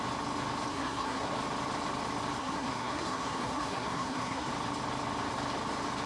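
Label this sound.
hand file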